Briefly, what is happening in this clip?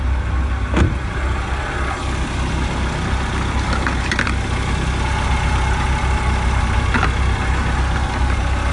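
VW Golf 3 1.6i AEE four-cylinder petrol engine idling steadily.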